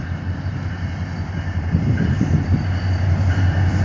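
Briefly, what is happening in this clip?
CSX diesel freight locomotives approaching and passing at close range, the engine and wheel rumble building.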